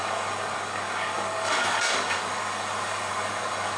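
Oven door being opened: a short rasp, then a sharp clack about two seconds in, over a steady low hum.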